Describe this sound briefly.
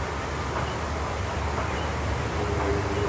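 Countryside ambience.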